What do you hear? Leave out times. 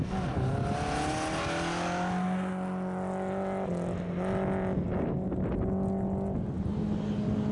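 Rally car engine driven hard.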